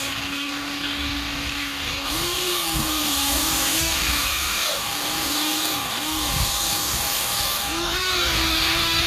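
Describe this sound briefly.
Electric motors of a Huina remote-control toy excavator whining as it works.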